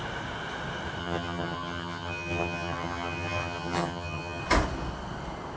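JR East E233-8000 series train door chime sounding three times while the sliding passenger doors open, with a clunk and then a louder thump near the end as the doors slide open. A steady rumble from the stopped train runs underneath.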